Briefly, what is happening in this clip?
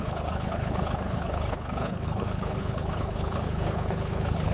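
Goldoni Maxter 60SN tractor's 2.1-litre VM Motori three-cylinder diesel running steadily while the tractor is driven, with the engine uncovered because its hood is missing.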